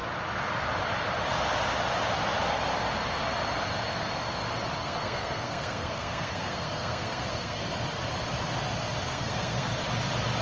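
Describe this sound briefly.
A steam train running on the rails: a continuous rumble of wheels and rail clatter that grows slowly louder.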